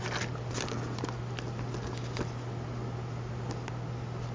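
Clear plastic sticker packets being handled, making a few quiet crinkles and light taps with pauses between them, over a steady low hum.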